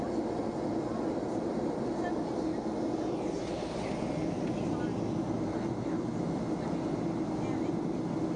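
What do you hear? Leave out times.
Airplane cabin noise in flight: a steady engine drone with a constant low hum over an even rushing noise, unchanging throughout.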